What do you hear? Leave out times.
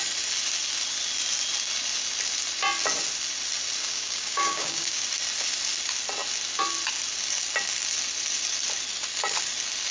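Garlic cloves and Roma tomatoes sizzling in a hot cast-iron skillet, a steady hiss. About a dozen scattered clicks and knocks of a wooden utensil against the pan as the garlic cloves are picked out.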